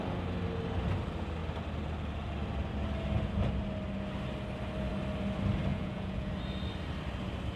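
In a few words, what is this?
car interior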